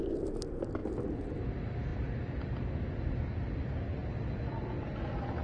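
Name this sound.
skateboard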